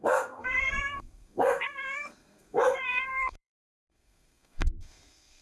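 Three meows, each under a second long with a strong start, then a single sharp click about four and a half seconds in.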